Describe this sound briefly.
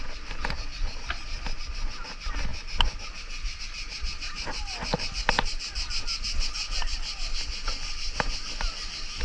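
Cicadas buzzing in a steady, high, fast-pulsing chorus, over a low rumble, with scattered sharp clicks.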